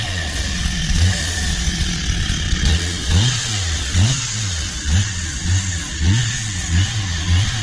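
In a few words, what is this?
chainsaw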